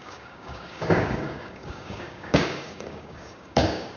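Three knocks, about a second and a half apart, from a rigid-core vinyl plank being handled and worked for a lengthwise cut; the last two are sharper.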